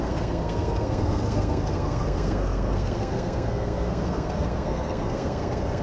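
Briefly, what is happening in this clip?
Mercedes-Benz O405 N2Ü low-floor bus's rear-mounted diesel engine idling steadily, heard close to the back of the bus.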